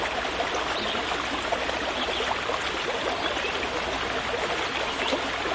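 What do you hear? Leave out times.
A steady, even rushing noise with no pitch or rhythm, the same throughout.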